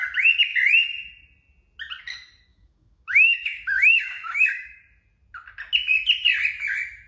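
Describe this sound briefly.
Male cockatiel singing: a string of short whistled phrases made of quick rising chirps, with brief pauses between them.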